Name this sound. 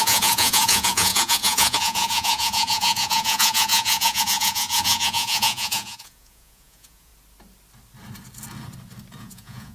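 sandpaper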